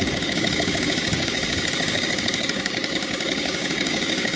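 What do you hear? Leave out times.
Stuart 5A single-cylinder vertical model steam engine running on steam, with a rapid, regular train of exhaust beats over a steady hiss.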